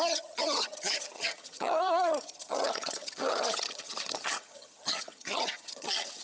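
An animal's fight cries: short yelping calls that rise and fall in pitch, about two a second, mixed with rougher snarling calls, cutting off suddenly near the end.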